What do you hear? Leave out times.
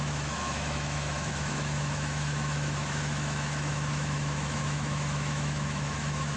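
Small boat's outboard motor running steadily at cruising speed, a steady low hum over the rush of water from the hull and wake.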